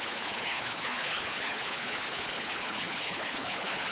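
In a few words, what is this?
floodwater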